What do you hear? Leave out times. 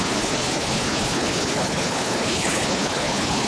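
Steady rush of water pouring over the fish weir and falls.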